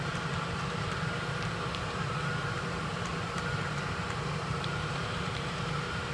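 Steady drone of a model train running: the recorded EMD diesel engine sound from the Tsunami sound decoders in three model Canadian National GP38-2 wide-cab locomotives, mixed with the rolling of model covered hoppers on the track. An occasional faint click is heard.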